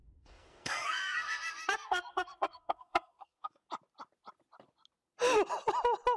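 A man laughing hard: a high, wavering laugh about half a second in, breaking into a run of short gasping laugh pulses, then another loud burst of laughter near the end.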